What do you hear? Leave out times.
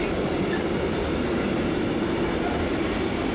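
Long freight train passing, its wheels clattering over the rails.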